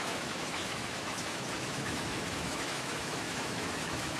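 Heavy hail mixed with rain pelting down without let-up: a loud, even hiss thick with countless small ticking impacts on roofs and leaves.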